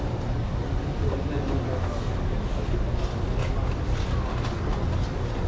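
Busy eatery background noise: indistinct voices over a steady low rumble, with a few faint clicks.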